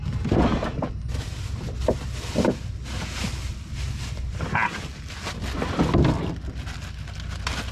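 Rummaging through gear in the rear storage of a 4x4 in search of a salt container: scattered knocks, clunks and rustling as items are moved about, the loudest knock a bit past the middle.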